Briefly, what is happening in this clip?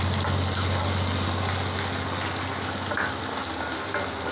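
Chopped onions sizzling in hot sesame oil in a nonstick frying pan while being stirred with a wooden spatula.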